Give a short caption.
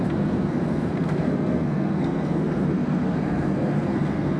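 Airbus A320 cabin noise while taxiing: the jet engines at low thrust and the airframe make a steady, unchanging low drone heard through the fuselage.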